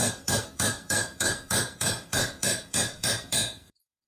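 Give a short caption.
Armorer's hammer tapping a roll pin punch to drive the forward assist roll pin into an AR-15 upper receiver.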